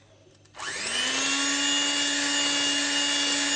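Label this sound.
hand mixer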